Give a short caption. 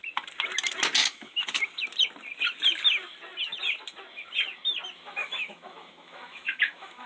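A crowded flock of chickens, young birds among them, clucking and peeping busily and without pause as they feed.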